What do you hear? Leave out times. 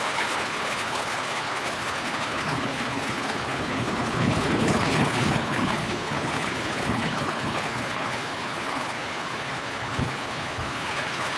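Steady heavy rain falling on a corrugated roof, an even hiss of drops.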